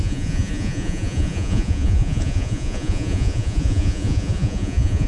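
Wind rushing over an action camera's microphone, with a mountain bike's tyres rumbling and its frame and parts rattling as it rolls down a rough forest trail; a steady noisy rush, heaviest in the low end.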